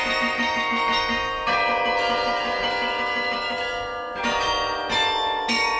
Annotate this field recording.
The Gembloux carillon, played by Gilles Lerouge, a carillon player coming from France (Saint-Amand-Les-Eaux). Recorded inside the belfry by Emmanuel Delsaute.